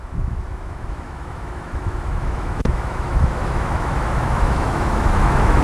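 Outdoor background rush with a low rumble, slowly growing louder. There is one faint tap about three seconds in.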